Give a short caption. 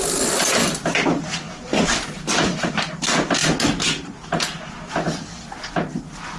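Bicycle parts clattering and clinking as someone rummages through a workshop's parts stock.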